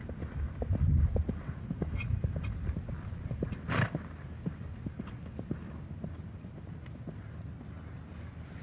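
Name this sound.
horse hooves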